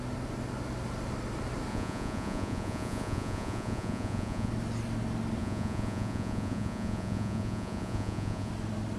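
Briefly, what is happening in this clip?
Fiat Coupé 20V Turbo's turbocharged inline five-cylinder engine heard from inside the cabin at gentle, part-throttle pace.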